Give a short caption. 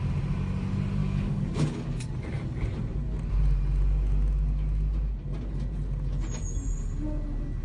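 A vehicle's engine running at low speed, heard from inside the cab, speeding up and easing off several times as it maneuvers.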